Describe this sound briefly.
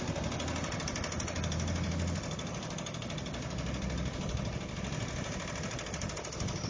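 Machinery running.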